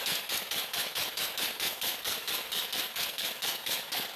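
Rifle fired in a rapid string of about twenty evenly spaced shots, roughly five a second, stopping a little over three and a half seconds in.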